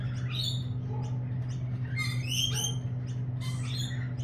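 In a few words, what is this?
lorikeet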